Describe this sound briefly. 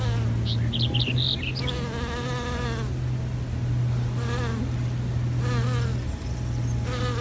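A bee buzzing as it flies among purple sage flowers.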